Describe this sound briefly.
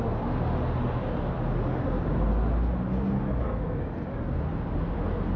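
A vehicle running: a steady low rumble.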